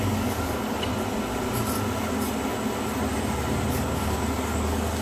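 Micro-scale 1/24 RC crawler truck crawling over an obstacle course: a faint steady whir with a few light clicks and scrapes from its plastic tyres and drivetrain.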